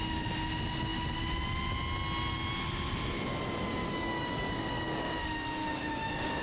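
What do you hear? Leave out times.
Brushless motors and propellers of a 150mm FPV quadcopter whining in flight, heard through the GoPro mounted on the quad itself. The whine's pitch wavers up and down slightly with throttle, over a rushing noise that drops away and returns a few times.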